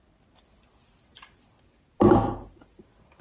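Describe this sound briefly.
A plastic garage door opener wall button and a screwdriver being handled while its wires are undone.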